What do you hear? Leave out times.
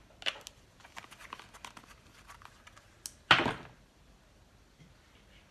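Small clicks and rustles of a squeeze tube of green colour-correcting liquid being handled.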